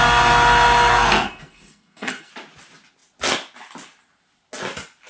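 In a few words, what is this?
winch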